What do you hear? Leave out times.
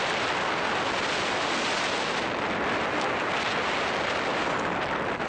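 Loud, steady rush of wind on the microphone of a skier's camera during a fast slalom run, mixed with the skis on the snow, with a few brief clicks.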